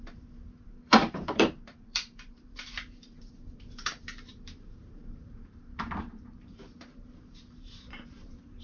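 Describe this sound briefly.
Tippmann M4-22 .22 LR rifle being taken apart by hand: a series of sharp clicks and clacks as the upper receiver is separated from the lower and set down on a counter.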